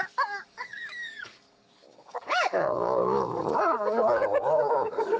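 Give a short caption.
Spotted hyenas at their den calling in a chaotic mix.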